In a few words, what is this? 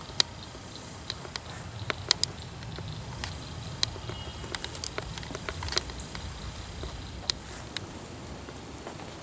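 outdoor ambience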